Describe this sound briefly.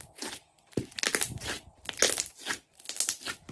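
Hands squishing and folding a large mass of glossy slime.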